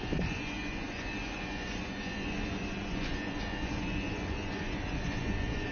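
Alstom Citadis Dualis tram-train (U53600) rolling past close by: a steady electric hum with faint high whining tones from its traction equipment, and a brief click about half a second in.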